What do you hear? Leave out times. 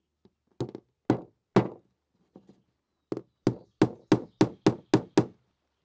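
Small hatchet striking a wooden gunnel strip on a plank workbench.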